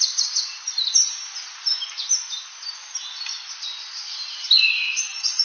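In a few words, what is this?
songbird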